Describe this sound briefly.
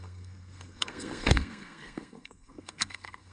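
Baitcasting reel and rod being handled in a kayak: scattered light clicks and rattles.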